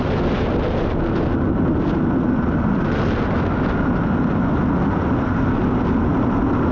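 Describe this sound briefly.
Sport motorcycle riding at a steady cruising speed, its engine holding a constant note that drifts only slightly up and down, under heavy wind rush on the helmet-mounted camera's microphone.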